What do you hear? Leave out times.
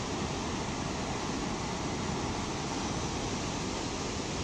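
Nakhu River in flood: a torrent of muddy floodwater rushing past, loud and steady.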